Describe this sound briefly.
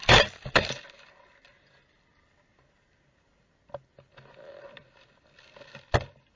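Motorcycle crash.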